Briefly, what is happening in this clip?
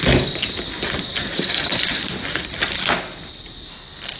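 A plastic-wrapped parcel being torn open by hand: plastic wrap crinkling and ripping and corrugated cardboard packing tearing, in a string of irregular rips.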